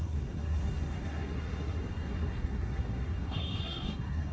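Steady rumble of road traffic, with a vehicle horn tooting twice near the end in two short blasts.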